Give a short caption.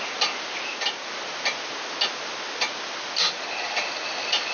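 Junghans A27 wall clock movement ticking steadily, with two louder clicks from the strike mechanism.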